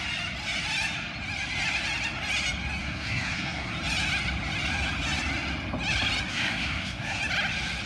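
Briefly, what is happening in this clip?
A big roosting flock of little corellas calling, many harsh, overlapping screeches at once.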